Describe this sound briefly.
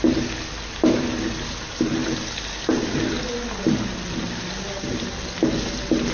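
A plastic spatula knocking and scraping against a metal kadai while fried eggs are flipped in hot oil: about eight short knocks, each with a brief ring, over a faint frying sizzle.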